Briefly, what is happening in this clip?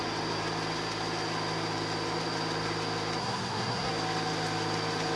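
Kubota M6040 farm tractor's diesel engine running steadily under load as it pulls a rotary tiller through a flooded rice paddy.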